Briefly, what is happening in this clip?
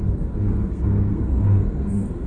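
Tyre and engine noise of a car cruising on a highway, heard from inside the cabin.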